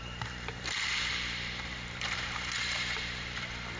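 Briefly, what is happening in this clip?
Inline hockey play: scattered clacks of sticks on the puck and each other, and skate wheels rolling on the rink floor.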